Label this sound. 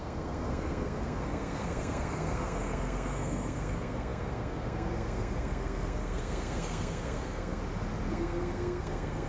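lorry engine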